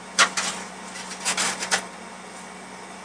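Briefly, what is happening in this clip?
Things being handled and moved about while shelves are cleared: a series of short knocks, clatters and rustles.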